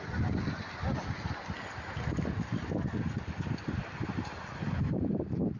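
Wind buffeting a phone's microphone in irregular low gusts over a steady outdoor hiss, heaviest near the end.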